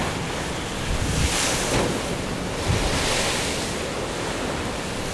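Stormy sea waves breaking and washing against a harbour wall: a steady rushing surf hiss that swells twice, about a second and a half and two and a half seconds in, with wind rumbling on the microphone.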